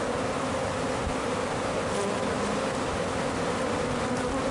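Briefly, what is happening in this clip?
Many honeybees buzzing in a steady drone. There are a couple of light knocks.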